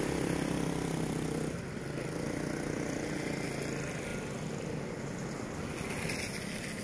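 Vehicle engine running steadily, its hum dropping off after about two seconds and leaving a steady wash of wind-like noise.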